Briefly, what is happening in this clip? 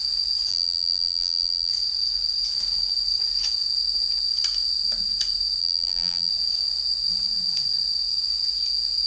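Insect chirring, one steady, high, unbroken tone, the loudest sound throughout. Scattered light clicks and taps come from hands working at the door of a wooden bird cage.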